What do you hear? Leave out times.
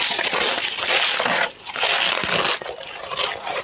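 Powdery freezer frost ice being bitten and chewed: a long, dense run of crisp crunches.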